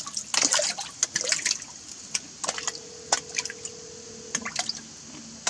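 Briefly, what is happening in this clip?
Small fish splashing and smacking at the water surface as they snap at bait beside the boat's float, a run of quick sharp splashes and drips.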